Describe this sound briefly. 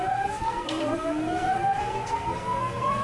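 GTO-thyristor VVVF inverter and traction motors of a JR East 209 series 3000 subseries motor car (MoHa 208) whining as the train accelerates away from a stop.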